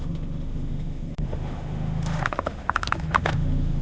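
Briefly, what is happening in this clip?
A car tyre rolling slowly over objects and crushing them.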